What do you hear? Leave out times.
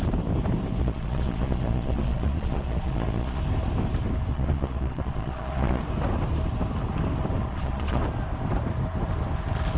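Heavy wind noise buffeting the microphone of a camera on a racing bicycle at speed, with a thin steady tone underneath and a few sharp clicks.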